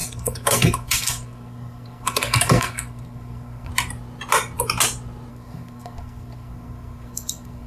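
Typing on a computer keyboard: quick bursts of keystrokes that stop about five seconds in, then one faint click near the end.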